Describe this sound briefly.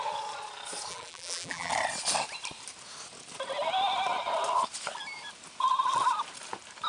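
Dogs whining: a series of high, wavering cries, several in a row, as they nose into a cardboard shipping box, with scattered rustles and knocks of the box.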